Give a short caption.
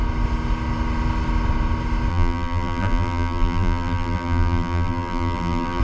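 Motorboat engine running steadily.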